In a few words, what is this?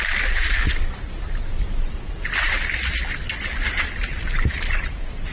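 water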